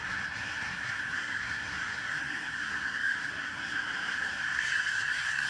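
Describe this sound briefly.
Motorcycle riding in city traffic, heard from a camera on the bike: steady wind rush with the engine running underneath.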